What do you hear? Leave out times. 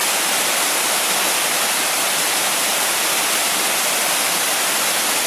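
Several thin streams of a small waterfall splashing down over mossy rock ledges into shallow pools, a steady rush of falling water that holds even throughout.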